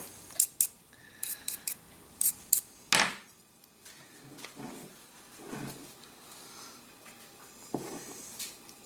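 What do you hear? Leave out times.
Skiving knife shaving down deer hide around the eye, light scratchy strokes of the blade on the skin.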